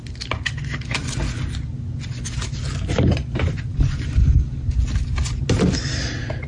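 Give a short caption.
Soft rustling and sliding of trading cards and their packaging being handled and sorted, with a few sharper taps as cards are set down.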